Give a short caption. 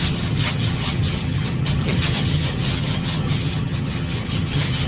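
Black plastic bags crinkling and a wrapped wooden hongdukkae roller rubbing on a bamboo floor mat as bare feet tread and roll it. The rustles and scrapes are irregular.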